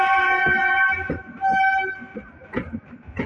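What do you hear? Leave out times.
Meter-gauge train's locomotive horn.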